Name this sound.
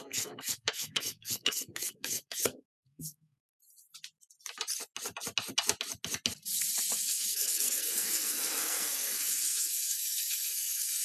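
sanding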